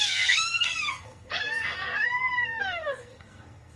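A five-month-old baby's high-pitched vocal sounds: a short one at the start, then a longer one that rises and falls in pitch, ending a little after three seconds in.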